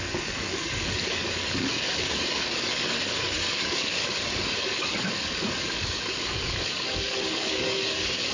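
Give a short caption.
Chicken pieces frying in hot oil in a pot, sizzling steadily.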